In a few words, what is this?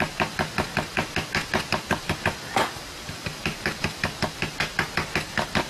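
ink dauber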